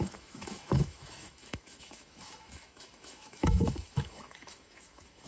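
Wooden logs knocking together as they are handled and set back in place, a few separate knocks with the loudest about three and a half seconds in.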